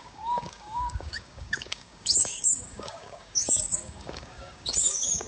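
Baby macaque crying: a couple of short low whimpers, then three shrill, very high-pitched screams about a second and a half apart. This is the distress crying of an infant that its mother will not let nurse.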